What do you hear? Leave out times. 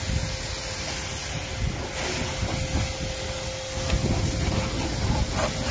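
Agaro electric high-pressure washer spraying a jet onto a scooter.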